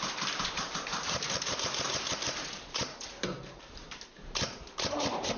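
Airsoft guns firing: a rapid burst of fast clicking shots for about three seconds, then scattered single shots and short bursts.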